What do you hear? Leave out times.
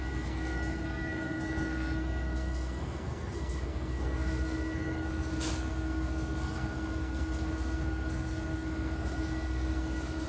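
Ribbon blender (powder mixer) running empty on its electric motor drive.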